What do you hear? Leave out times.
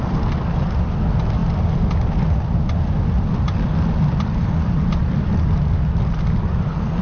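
Steady low rumble of road and engine noise from a car being driven, unchanging throughout.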